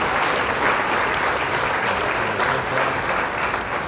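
Steady, loud applause-like clapping noise that dies away near the end.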